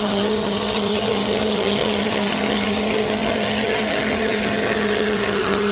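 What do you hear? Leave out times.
Diesel pickup engine of a pro stock diesel 4x4 pulling truck running at full throttle as it drags a weight-transfer sled.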